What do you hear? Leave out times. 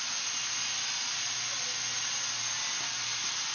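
Wood-Mizer WB2000 wide band sawmill running, its wide band blade sawing through a log with a steady high hiss.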